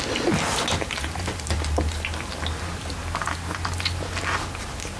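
Three-week-old Scottish terrier puppies suckling at their mother: faint, irregular wet smacking and clicking.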